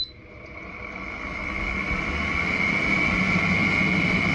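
Frigidaire 5000 BTU window air conditioner beeping once as it is switched on, then its fan spinning up, growing louder over the first couple of seconds into a steady humming whir with a high whine. Only the fan is running; the compressor has not yet kicked in.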